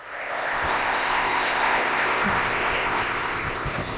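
Audience applauding, fading in over the first half second and then holding steady.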